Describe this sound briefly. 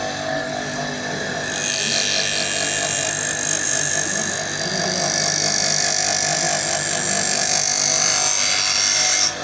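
Surface grinder running: the motor and abrasive wheel keep up a steady whine while the wheel grinds a metal workpiece with a high hiss.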